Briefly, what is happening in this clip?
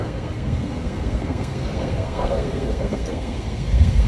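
Vehicle driving over a rough dirt road: steady low engine and road rumble, with wind buffeting the microphone.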